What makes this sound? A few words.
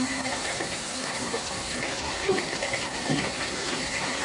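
water tap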